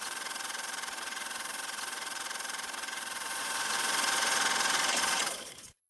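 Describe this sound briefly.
A steady hissing mechanical running sound with a fast, fine rattle.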